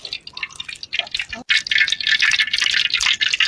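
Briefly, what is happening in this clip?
Hot oil in a pan over a wood fire, crackling and sizzling.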